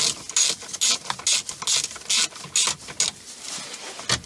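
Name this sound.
ratchet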